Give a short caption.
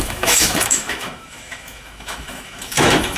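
A wooden door with glass panes being opened and entered through.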